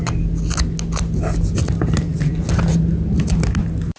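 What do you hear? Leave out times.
Close handling noise from hands working right by the recording phone: a string of sharp clicks and small knocks over a steady low hum.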